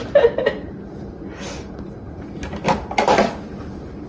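A few light clicks and knocks of small objects being handled on a kitchen counter, about one and a half and two and a half seconds in.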